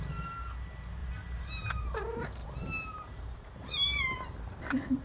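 Young kittens squeaking: a string of short, high mews that fall in pitch, with the loudest about three and a half seconds in.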